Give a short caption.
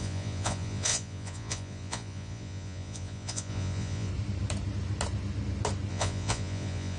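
Laptop keyboard being typed on slowly, one key at a time: irregular single key clicks with short pauses between them, over a steady low hum.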